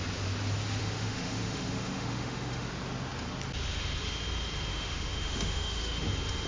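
Steady road-traffic noise. About three and a half seconds in it changes to a car idling with a window open, with a thin steady high tone over the engine.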